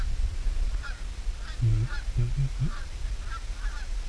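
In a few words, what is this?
goose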